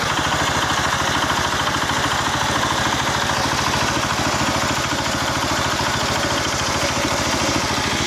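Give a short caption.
Kentavr MB 1010DE-6 walk-behind tractor's single-cylinder diesel engine running steadily while pulling a vibrating potato digger through the soil.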